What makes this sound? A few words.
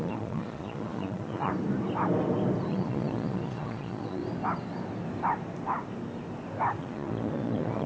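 dog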